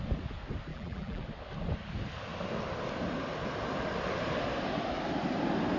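Wind buffeting the microphone, then ocean surf swelling as a wave breaks and washes up the sand, loudest near the end.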